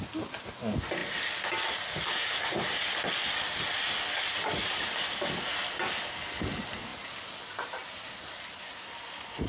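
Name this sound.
frying food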